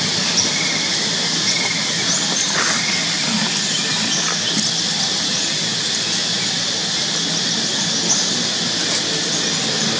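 Steady outdoor drone of insects, with a few faint, short high chirps scattered through it.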